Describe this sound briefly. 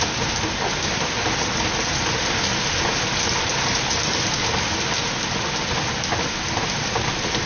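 Heavy rain pouring down steadily onto wet stone paving, a dense, even hiss of splashing drops.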